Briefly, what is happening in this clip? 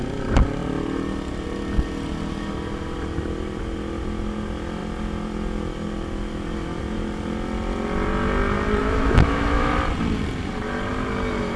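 Kawasaki Z250 parallel-twin engine heard from the saddle while riding slowly: a steady engine note.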